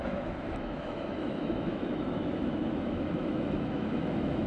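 Steady rumbling road noise of a bicycle rolling over stone paving, heard from a camera riding along with it.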